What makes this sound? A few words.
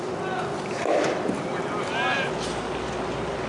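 catcher's mitt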